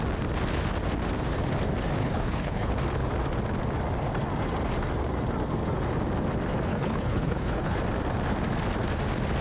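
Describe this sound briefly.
Wooden roller coaster train running along its wooden track at speed: a steady rumble of the wheels on the track under heavy wind buffeting on the microphone.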